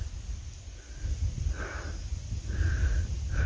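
A hiker breathing hard while climbing, with short breaths about once a second over a low steady rumble.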